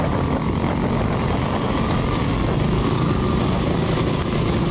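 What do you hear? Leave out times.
Ride on a motor scooter in traffic: steady engine drone with road and wind noise on the microphone.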